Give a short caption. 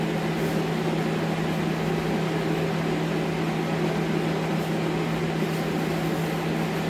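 Air scrubber's fan running with a steady hum, with faint crinkles of plastic sheeting being pushed into a trash bag now and then.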